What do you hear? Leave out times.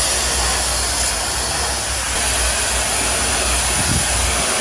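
Superheated steam jetting from a DOFF steam cleaner's lance onto concrete tiles, a steady loud hiss as it blasts off algae and surface dirt.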